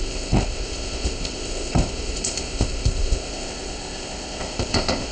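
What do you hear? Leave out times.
Light, irregular taps and scrapes of miniature kitchen tools: a tiny metal sieve and spoon, and a small wooden pestle working in a little wooden mortar.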